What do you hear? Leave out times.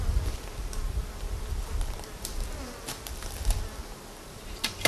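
Footsteps crunching over a dry forest floor of conifer needles and twigs, with irregular sharp cracks and snaps.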